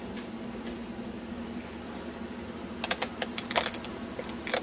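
Light metallic clicks and rattles, a quick cluster about three seconds in and a single short one near the end, over a steady low hum.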